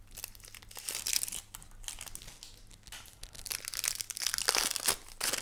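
Plastic shrink-wrap crinkling and tearing as it is peeled off a deck of cards, in irregular bursts of crackle, loudest about one and four and a half seconds in.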